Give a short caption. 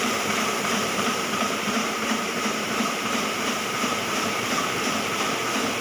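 Multi-colour sheet-fed offset printing press running at speed: a steady mechanical din with a rapid, even clatter.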